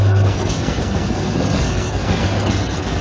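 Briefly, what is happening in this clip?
ER9P electric multiple unit under way, heard from inside the carriage: a steady low electrical hum over the rumble of wheels on rail.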